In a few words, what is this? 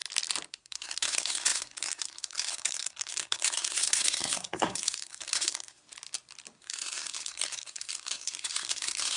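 plastic film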